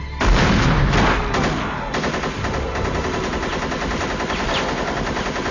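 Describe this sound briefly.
Film gunfight.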